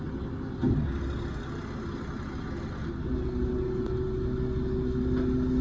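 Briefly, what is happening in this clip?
Automated side-loader garbage truck idling, its diesel engine running steadily.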